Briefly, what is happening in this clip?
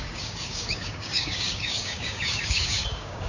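Small birds chirping in short runs of quick, high calls.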